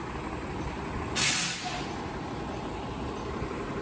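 Short, sharp hiss of a city bus's air brakes about one and a half seconds in, over the bus's steady engine rumble and tyre noise on wet pavement.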